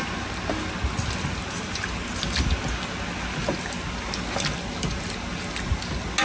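Seafood-boil pot boiling with a steady low rumble. Two metal clinks that ring briefly, one about a third of half a second in and one near the end.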